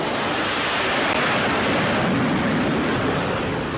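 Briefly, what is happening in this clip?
Twin-engine F/A-18 jet landing on an aircraft carrier deck.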